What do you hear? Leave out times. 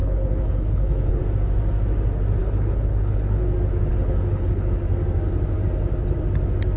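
Boat motor running steadily under way, a continuous drone with a low rumble.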